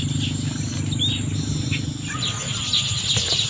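Rural field ambience: insects buzzing steadily at a high pitch, with birds chirping, the chirps getting busier in the second half. A low hum underneath fades out about two seconds in.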